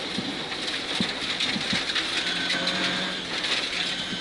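Rally car driving at speed on a gravel stage, heard from inside the cabin: a faint steady engine note under irregular clicks and knocks from loose gravel against the car.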